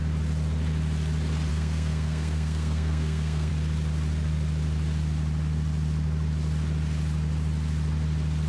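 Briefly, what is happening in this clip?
Sightseeing boat's engine running steadily underway, a loud, even low drone, with water rushing in the wake.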